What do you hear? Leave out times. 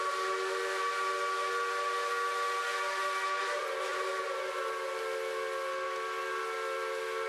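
Steam locomotive whistle sounding one long, steady chord of several notes, with a hiss of steam over it.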